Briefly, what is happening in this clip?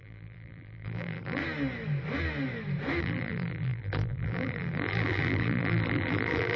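Racing sidecar engine, first ticking over low.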